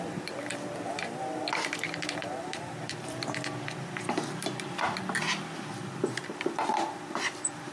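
A cooking utensil clinking and scraping against a stainless steel wok while stir-frying cabbage, carrots and meat. The taps are irregular, and the loudest come about five and seven seconds in.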